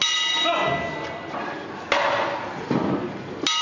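Boxing ring bell struck twice, about three and a half seconds apart, each strike ringing on with several high tones that fade, marking a round break. Between the strikes there are voices in the hall and a loud noisy burst about two seconds in.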